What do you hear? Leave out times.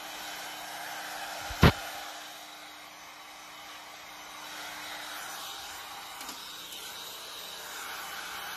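Handheld electric air mattress pump blowing air steadily to clear dust out of a desktop PC case and its fans.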